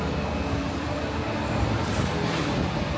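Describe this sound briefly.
Steady rumble of a metro train running in an underground station.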